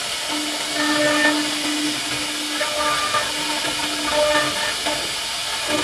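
CNC router spindle running with a profile cutter routing grooves into a wooden panel: a steady hiss with a humming tone that breaks off and comes back a few times as the cutter moves through the wood.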